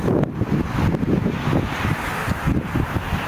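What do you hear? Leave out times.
Wind buffeting the camera's microphone: a low, uneven rumble that rises and falls in gusts.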